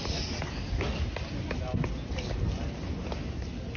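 Footsteps on a hard floor, a sharp click roughly every half second, over a steady low background rumble and faint voices.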